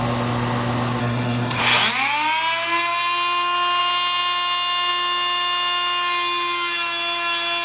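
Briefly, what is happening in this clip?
Rotary tool with a small cutoff disc cutting through a metal rod.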